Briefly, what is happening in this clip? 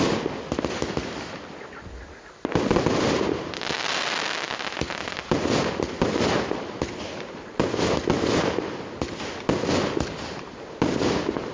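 Maxsem Red Wave GP513 consumer fireworks cake firing shot after shot.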